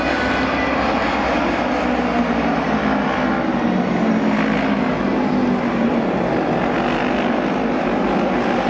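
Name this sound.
racing motorcycle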